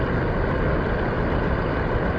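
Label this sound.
ocean surf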